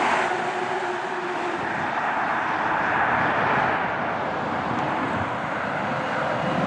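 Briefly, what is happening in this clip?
Road traffic with trucks passing close by, engines and tyres running.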